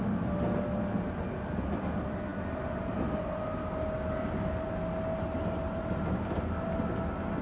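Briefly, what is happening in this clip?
Electric train running, its traction motors whining in one tone that climbs slowly and steadily in pitch as it gathers speed, over a constant running rumble.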